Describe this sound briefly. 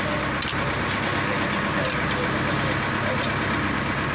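A boat's engine running steadily under way, with a few sharp clicks from scallop shells being handled on deck.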